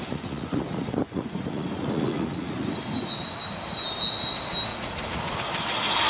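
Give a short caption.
Wind buffeting the microphone in uneven gusts of low rumble, under a steady thin high-pitched whine.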